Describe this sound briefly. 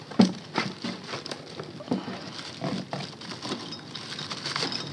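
Plastic packaging crinkling and rustling as packed parts are handled in a cardboard box.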